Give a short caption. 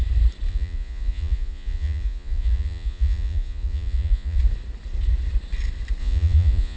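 Wind buffeting the microphone of a moving outdoor camera: a low, gusty rumble that rises and falls without a break.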